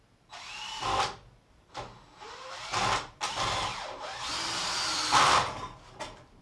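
Electric drill-driver driving wood screws into a timber frame, in several short runs over about five seconds.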